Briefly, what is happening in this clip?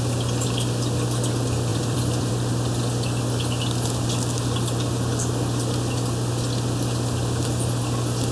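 Turtle aquarium's filter running: a steady low hum with water trickling and dripping, and scattered small clicks and splashes.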